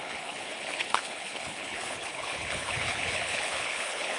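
Small waves washing against a rocky shore: a steady rushing hiss, with a couple of faint clicks about a second in.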